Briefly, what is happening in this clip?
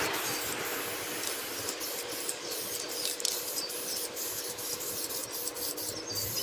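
Aerosol spray paint can hissing in on-and-off bursts as the carved sign is painted, over a faint steady hum, with high chirping in the background.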